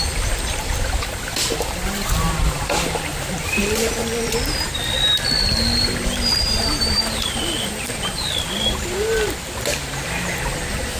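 Riverside ambience: water trickling, short whistled bird calls scattered throughout, and faint distant voices, with a few sharp clicks.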